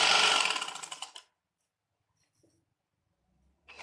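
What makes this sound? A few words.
sewing machine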